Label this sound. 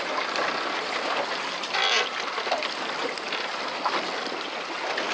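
boat water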